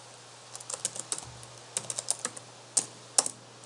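Typing on a computer keyboard: irregular keystrokes in short runs, starting about a second in.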